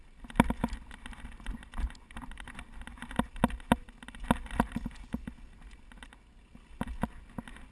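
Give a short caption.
Mountain bike descending a rough trail at speed: constant irregular rattling and knocking of the bike over bumps.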